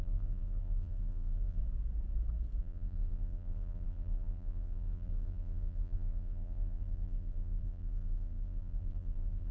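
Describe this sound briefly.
Vehicle driving along a road, a steady low rumble of engine and road noise.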